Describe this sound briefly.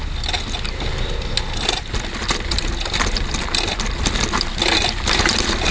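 Mountain bike ridden fast down a dirt trail, heard through a camera mounted on the front of the bike: wind rumbles on the microphone, and the bike and mount rattle and knock steadily over the bumps.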